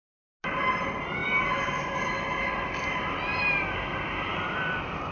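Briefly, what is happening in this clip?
A few short, scattered cat meows from domestic cats over a steady low background hum.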